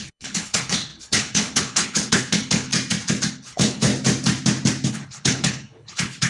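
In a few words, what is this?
mortar float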